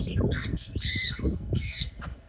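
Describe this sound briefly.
Small parrots, sun conures and budgerigars, flapping their wings as they land and jostle on a hand, with several shrill, harsh squawks in short clusters.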